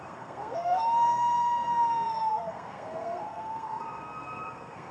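Male common loon wailing to its mate on the nest. The call rises steeply about half a second in, holds one high note for nearly two seconds and falls away, and is followed by a lower note that rises again.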